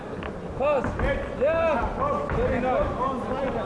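Shouting voices from ringside calling over one another, with a few sharp thuds of gloved punches landing during a heavyweight boxing bout.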